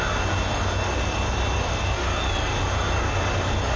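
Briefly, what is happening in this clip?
Bird calls.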